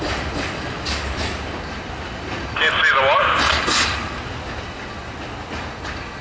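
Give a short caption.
Tail end of a freight train rolling past, its wheels on the rails making a steady low rumble that fades as the train moves away.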